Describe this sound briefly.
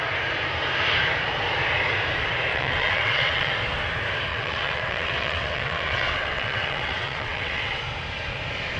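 CFM56-5A1 jet engines of an Airbus A320-211 running as the airliner rolls along a wet runway toward the listener.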